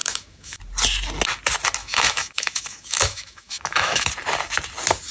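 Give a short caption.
Close-up paper handling: journal pages and sheets of patterned scrapbook paper are rustled, tapped and slid into place, with many sharp clicks and short crinkles.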